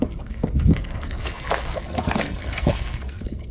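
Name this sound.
fish splashing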